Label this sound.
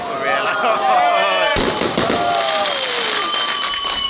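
fireworks, crowd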